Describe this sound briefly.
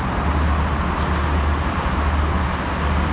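Steady road traffic noise: a continuous low rumble of passing cars with no single vehicle standing out.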